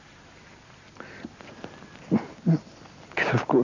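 A man's voice in short, halting fragments: about two seconds of pause, then a few brief sounds and half-words late on, as he hesitates mid-story.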